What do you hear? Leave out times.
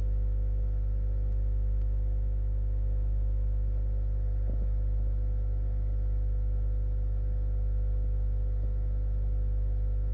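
Steady electrical hum of running aquarium equipment, unchanging throughout.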